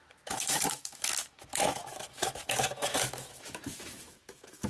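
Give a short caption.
Cardboard trading-card box being slit open and unpacked by hand: irregular crinkling, tearing and rustling of the wrapping, cardboard and foil card packs, with many small clicks.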